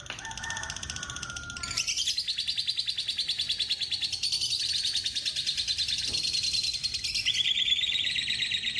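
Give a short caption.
Fischer's lovebird singing a long 'ngekek' chatter: a very fast, high, rattling run of notes, nearly unbroken.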